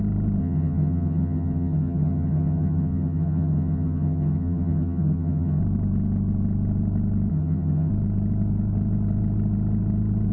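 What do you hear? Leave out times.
Yamaha XT 600 single-cylinder four-stroke engine running steadily under way, heard close from a mount on the bike.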